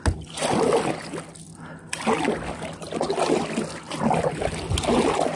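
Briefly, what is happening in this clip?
Kayak paddle strokes: the blades dipping and pulling through calm shallow water.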